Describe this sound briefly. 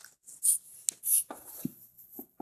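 Handling noise close to the microphone.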